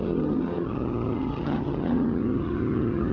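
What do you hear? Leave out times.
Yamaha dirt bike engine revving up and down as it is ridden along a hilly dirt trail, its pitch rising and falling again and again with throttle and gear changes.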